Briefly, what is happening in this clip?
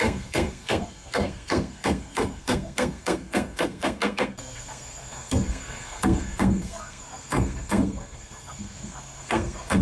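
Hammer driving nails into a wooden cabinet frame.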